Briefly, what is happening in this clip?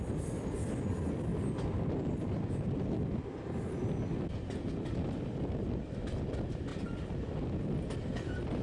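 A diesel locomotive hauling a passenger train, heard from an open carriage window: a steady heavy rumble of engine and wheels on the track.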